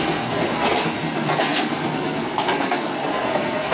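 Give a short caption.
Kintetsu electric commuter train running through the station at speed, its wheels clacking over rail joints in irregular clusters while the running noise gradually fades.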